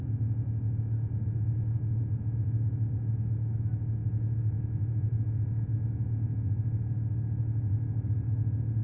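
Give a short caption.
Steady in-cabin drone of an Airbus A350-900 in climb after takeoff: a loud low hum from its Rolls-Royce Trent XWB engines and airflow, with a few faint clicks.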